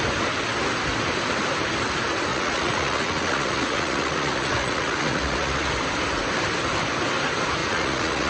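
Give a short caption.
River water rushing over boulders through a small rapid: a steady, even white-water noise.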